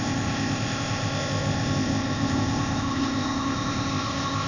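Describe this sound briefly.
John Deere 8800i forage harvester chopping rye: a steady heavy engine drone under load, with a steady high whine over it, growing a little louder as the machine comes closer.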